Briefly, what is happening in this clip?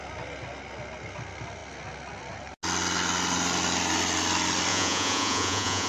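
Farm tractor's diesel engine running steadily while hauling a heavy trailer load, with road noise.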